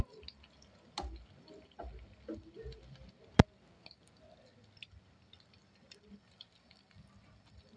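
Spring rolls frying in a pan of hot oil, the oil bubbling and crackling softly with many small ticks. Tongs knock against the pan and rolls a few times, the sharpest clicks about one second and three and a half seconds in.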